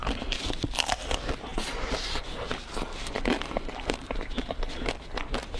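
Close-miked chewing: a dense run of quick clicks and crackles from a person eating a green-coated dessert with a soft white creamy filling.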